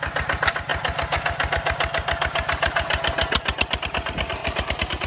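Walking tractor engine running steadily, with a rapid, even chugging beat.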